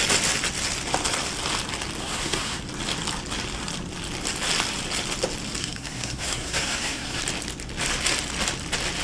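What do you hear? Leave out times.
Thin disposable plastic gloves crinkling faintly and irregularly as gloved hands pull them on and squeeze seasoned rice into rice balls.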